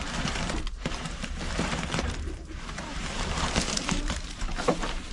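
A woven plastic feed sack rustling and crinkling as it is handled, with scuffing and small knocks of movement throughout.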